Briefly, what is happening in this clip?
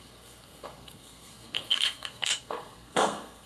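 Severe macaw chewing and tearing paper held in its foot with its beak: irregular crunching and ripping snaps, in scattered clusters with the loudest late on.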